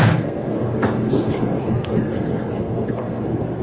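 Courtroom room tone during a recess: a steady low hum with scattered small clicks and rustles. A loud thump comes right at the start.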